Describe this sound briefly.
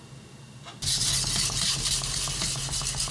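A Sugimoto yanagiba blade is stroked rapidly back and forth on an Amakusa natural sharpening stone, making a gritty scraping.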